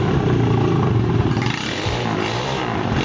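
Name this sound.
motorcycle engine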